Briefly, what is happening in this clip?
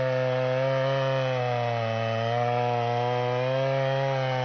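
Large two-stroke Stihl chainsaw cutting into a palm trunk, its engine running steadily under load with a slight waver in pitch.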